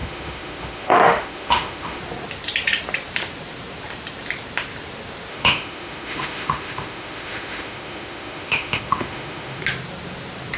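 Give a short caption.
Small kitchen handling sounds: scattered taps and clicks of a wooden spoon against a ceramic mug as a thick sauce is mixed.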